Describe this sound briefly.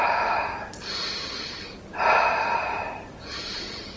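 A man breathing deeply and audibly in and out in a steady, paced rhythm, the controlled breathing of a Pilates exercise.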